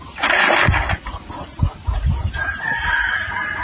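A rooster crowing faintly, its long held call filling the second half, with a harsher burst about half a second in and a couple of dull low thuds.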